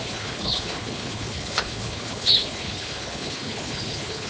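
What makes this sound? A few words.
bird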